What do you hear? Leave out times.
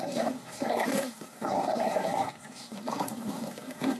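Pit bull growling in repeated bursts while going at a push lawn mower's wheels, with a few sharp knocks between growls.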